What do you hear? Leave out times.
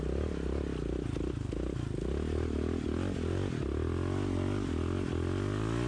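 ATV (quad bike) engine running under load.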